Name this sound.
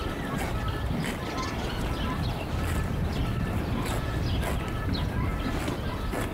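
bird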